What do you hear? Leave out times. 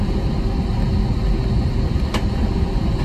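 Steady low rumble inside the cabin of a JetBlue Airbus A321 taxiing, its IAE V2500 engines running at taxi power, with a faint steady hum over the rumble.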